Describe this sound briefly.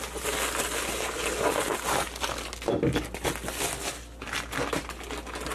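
Plastic packaging crinkling and rustling as a white poly mailer bag is handled and zip-lock parts bags are pulled out and shuffled, with many sharp irregular crackles.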